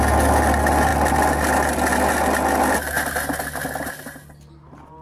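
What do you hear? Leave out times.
Usha mixer grinder running loudly with metal blades in its stainless-steel jar: a harsh grinding, rattling noise over the motor's hum as the blades are ground to pieces.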